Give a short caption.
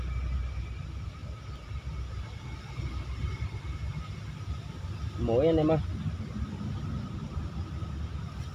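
Handling noises from a wire-mesh snake trap and a cloth bag: scattered clicks and rattles of the wire.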